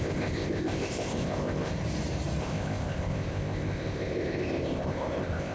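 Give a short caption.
Mixed freight train of flatcars, tank cars and autoracks rolling steadily past on the rails, steel wheels running over the track with a loud, even rumble.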